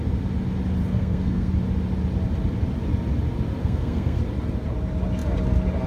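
Cabin noise inside an Embraer 175 regional jet taxiing: the steady low rumble of its twin CF34 turbofan engines at taxi power, with a steady hum over it.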